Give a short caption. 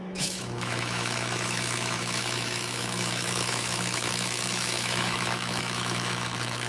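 Arc welding.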